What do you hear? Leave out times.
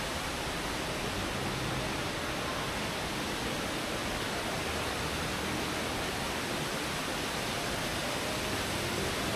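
Rushing water of a rocky mountain stream, a steady loud rush with no break.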